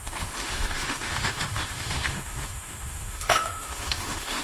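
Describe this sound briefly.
Several light clinks of hard objects, a few with a short ringing tone, against a steady background hiss.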